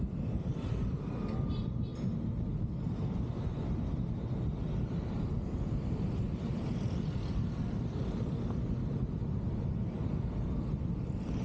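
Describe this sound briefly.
Steady low rumble of a moving car: wind buffeting the microphone and road noise from the tyres.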